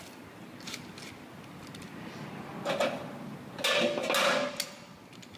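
Hand pop-rivet gun being squeezed against the downpipe pop's flange in a metal quad gutter, giving two loud sharp clacks about three and a half seconds in, a little after a softer one, as it pulls a rivet. Faint clinks of loose rivets being handled come before.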